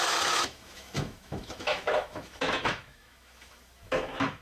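A loud whirring noise cuts off sharply about half a second in. Then comes a string of short knocks and clicks from a wooden cabinet door and its metal hinges being handled and fitted.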